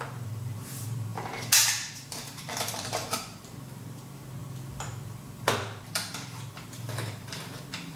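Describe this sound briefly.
Hands handling and taking apart an LED light bulb: scattered clicks, taps and light scrapes of plastic and metal parts on a tabletop as the dome comes off and the LED circuit board is pulled from the plastic housing. A steady low hum runs underneath.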